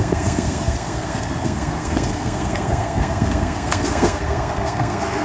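Wind buffeting the microphone over the rumble and rattle of a bicycle rolling along a rough, cracked cycle path, with a few sharp knocks about three and a half seconds in as it crosses onto paving. A steady hum comes in near the end.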